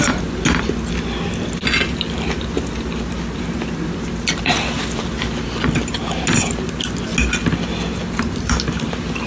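Close-up chewing of a mouthful of salad, with a metal fork clicking against the plate about eight times at uneven intervals as the next bite is gathered.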